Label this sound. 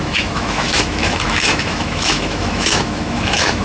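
chewing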